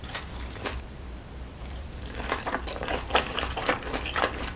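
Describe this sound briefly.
Close-miked eating sounds: chewing and biting mouthfuls of spicy jjajangmyeon with squid and vegetables, with a metal spoon scraping and tapping the ceramic bowl. The sound is a dense run of small irregular clicks and crackles.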